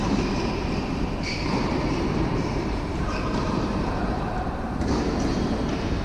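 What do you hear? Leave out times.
Echoing ambience of an indoor tennis hall: a steady rumble with scattered short high squeaks and an occasional sharp knock.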